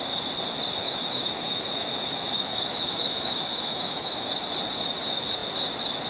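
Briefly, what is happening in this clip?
Forest insect chorus, crickets or cicadas: several steady high-pitched trills over a background hiss.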